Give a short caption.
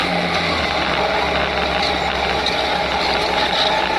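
Kart engine running steadily at speed, heard close up from a camera mounted on the kart.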